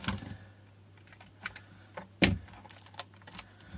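Scattered clicks and knocks of a battery pack's plastic casing and end cap being handled on a workbench mat, with one louder knock about two seconds in.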